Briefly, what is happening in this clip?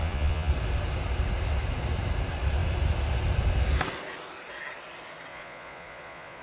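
Electric heat gun blowing hot air steadily to shrink heat-shrink tubing over a soldered conductor.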